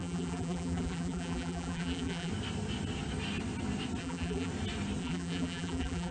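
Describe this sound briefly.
Airbrush spraying coloured cocoa butter into a chocolate mold: a steady hiss with a few brief breaks, over a steady machine hum.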